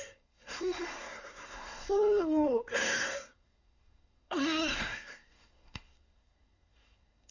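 A woman crying: sniffles and shaky breaths, with a wavering, falling sob about one and a half seconds in and another shorter one about four and a half seconds in, between them a sharp sniffling breath in.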